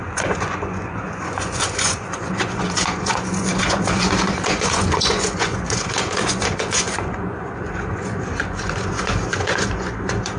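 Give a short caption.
A plastic blister pack being peeled and torn off its cardboard backing card by hand: irregular crackles, snaps and tearing of card in two busy spells.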